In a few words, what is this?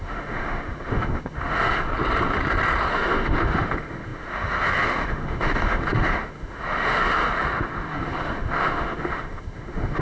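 skis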